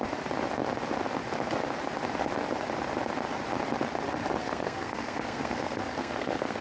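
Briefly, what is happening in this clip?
Heavy rain falling steadily: a dense, even pattering of drops.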